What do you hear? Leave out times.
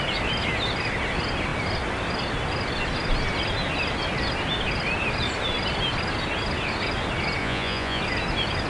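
Wild birds singing over a steady outdoor hiss.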